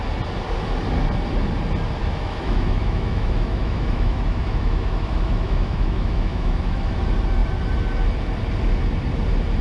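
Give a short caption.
A rake of Mark 3 passenger coaches rolling slowly past: a steady rumble of wheels on rail, with faint brief squeals now and then.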